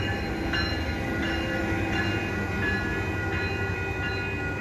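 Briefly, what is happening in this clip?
Passenger train passing a level crossing.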